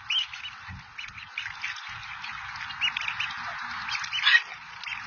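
A group of ducklings peeping and calling continuously, with short high calls following each other several times a second and a louder burst about four and a half seconds in.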